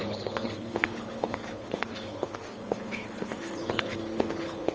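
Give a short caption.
Footsteps on a brick-paved path at a steady walking pace, with birds giving short, high, falling chirps several times.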